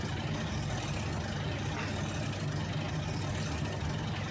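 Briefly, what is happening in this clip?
Homemade magnet-driven flapping-wing machine running on its electric motors, a steady mechanical whir with the clicking of its bicycle ratchet.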